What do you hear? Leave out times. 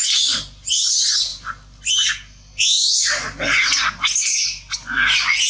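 Long-tailed macaques screaming: a rapid series of loud, shrill, high-pitched calls, one after another with short breaks.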